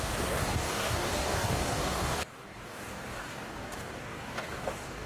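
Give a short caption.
Steady rushing noise with no clear pitch.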